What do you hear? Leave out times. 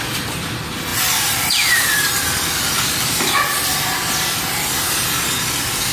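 Automatic melamine dinnerware polishing machine at work.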